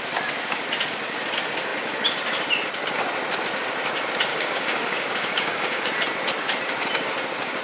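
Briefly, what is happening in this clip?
Miniature railway train running along the track, heard from an open passenger car: a steady rattling noise of the wheels and carriages, broken by many irregular sharp clicks and clacks.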